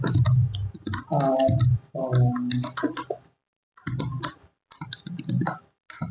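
Computer keyboard typing: runs of quick key clicks with short pauses between them.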